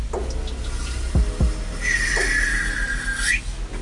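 Felt-tip marker dragging across paper: one faint squeaky stroke about a second and a half long near the middle, after a few soft taps of the pen.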